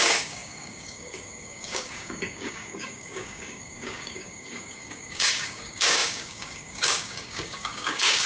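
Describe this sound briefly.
Thin, crisp flatbread crunching as it is bitten and chewed close to the microphone: loud crunches come in clusters.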